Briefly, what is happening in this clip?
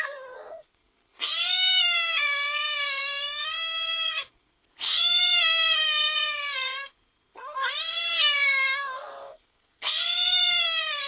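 Kitten meowing repeatedly.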